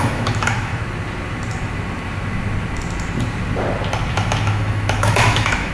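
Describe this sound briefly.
Computer keyboard keystrokes in irregular short clusters.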